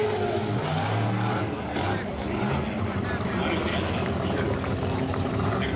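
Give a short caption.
Drag car engine held at high, steady revs during a burnout with the rear tyres spinning.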